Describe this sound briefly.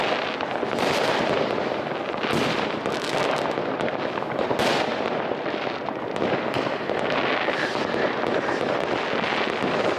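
Fireworks rockets and firecrackers going off in dense overlapping bangs and crackling, with no pause.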